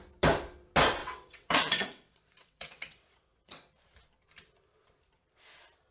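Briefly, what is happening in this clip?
A hammer striking a small transformer on a workbench to break it apart: a few light knocks.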